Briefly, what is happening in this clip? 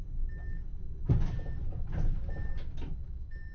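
Vario low-floor tram running over rails, heard from the driver's cab: a heavy low rumble with sharp clicks and knocks from the wheels over rail joints and points.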